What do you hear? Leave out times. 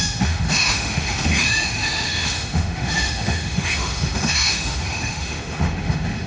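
Container freight train rolling past: a steady low rumble of wagon wheels on the rails.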